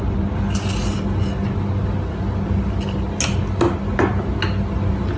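Sugar being spooned out of a plastic container: a short scraping rasp of the spoon about a second in, then a handful of sharp clicks and taps of spoon, lid and containers between about three and four and a half seconds in. A steady low hum runs underneath.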